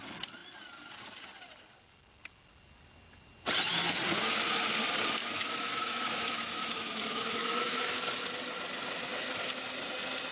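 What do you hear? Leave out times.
A 24-volt children's ride-on Jeep's electric drive motors and gearbox whine as it drives on asphalt, the pitch slowly rising and falling with its speed over a steady hiss.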